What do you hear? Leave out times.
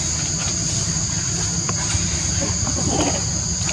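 Steady chorus of crickets or similar insects, a continuous high trill on two pitches.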